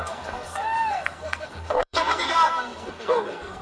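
A man's voice calling out with long, drawn-out rising and falling tones, over crowd chatter, with a brief break in the sound about halfway through.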